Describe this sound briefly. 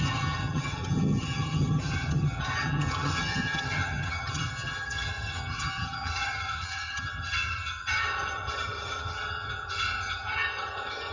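Russian Orthodox church bells ringing a peal: several bells of different pitches struck by hand in a quick, repeating pattern.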